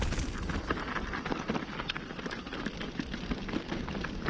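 Mountain bike rolling fast down a loose dirt and gravel trail: wind buffeting the microphone as a steady low rumble, with tyres crunching over stones and a rapid scatter of clicks and knocks as the bike rattles over the rough ground.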